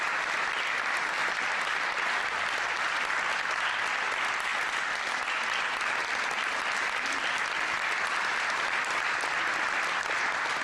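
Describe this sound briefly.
Audience applauding in a concert hall.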